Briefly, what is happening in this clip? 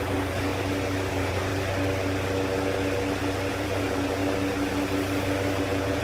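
Shinic 9-inch electric fan's motor humming steadily, a low hum with several fainter higher tones above it. The fan has no start capacitor, so from cold its motor is slow to come up to speed, taking about two minutes.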